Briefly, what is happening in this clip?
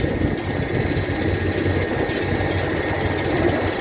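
An engine runs steadily nearby.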